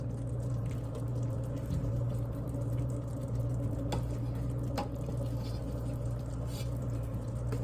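A metal spoon skimming foam off cooking berry jam in a stainless steel pot: faint wet scooping sounds, with two light clicks of the spoon on the metal about three and a half and four and a half seconds in, over a low steady hum.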